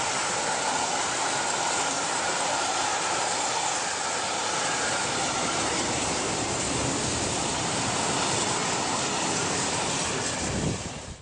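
Freight train of tank wagons rolling past: a steady, loud noise of wheels running on the rails. It cuts off suddenly near the end.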